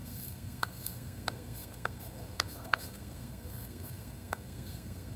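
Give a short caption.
Chalk on a chalkboard, faint: a scatter of sharp little ticks and soft scrapes as a few symbols are written.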